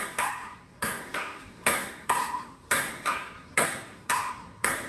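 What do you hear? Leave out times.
Table tennis rally.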